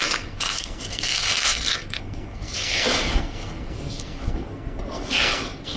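Foil candy wrapper crinkling and rustling in several short bursts as it is peeled off a seed-studded candy on a stick and crumpled.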